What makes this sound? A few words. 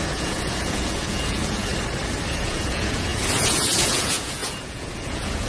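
factory machinery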